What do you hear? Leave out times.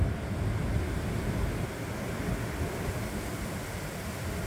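Strong gusty wind from Hurricane Ian rushing through the leaves of large trees, with the wind buffeting the microphone as a low rumble.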